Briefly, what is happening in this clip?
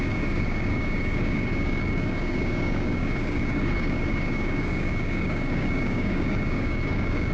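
Steady, loud drone of an aircraft in flight, heard on board: a rumbling low end with a constant high whine over it.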